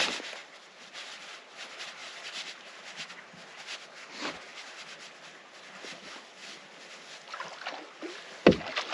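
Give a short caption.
Rod-and-reel fishing noises on a bass boat's front deck.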